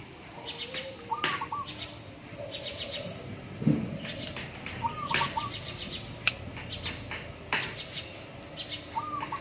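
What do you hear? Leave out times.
Birds chirping.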